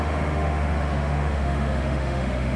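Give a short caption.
John Deere skid-steer loader's diesel engine running steadily.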